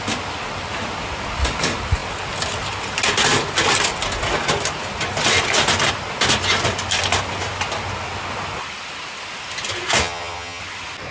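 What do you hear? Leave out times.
Thin titanium sheet-metal panels of a folding camp stove being swung on their hinges and clipped together.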